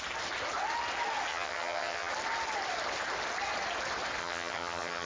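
A crowd applauding with steady hand clapping, and a few rising-and-falling calls over it between about one and four seconds in.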